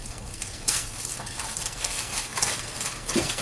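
Plastic packaging crinkling and rustling in irregular snatches as small items are picked out of bags and unwrapped.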